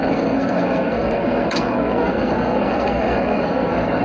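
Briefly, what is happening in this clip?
Steady road and engine noise of a police cruiser at highway speed, heard from its dashcam inside the car.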